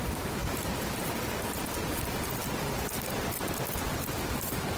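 Cheese being grated on a metal hand grater: a run of short scraping strokes, coming more often in the second half.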